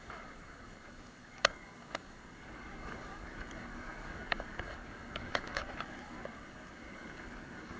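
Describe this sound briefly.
Vekoma inverted roller coaster train running along its track, heard from on board.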